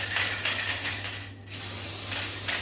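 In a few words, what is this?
spray can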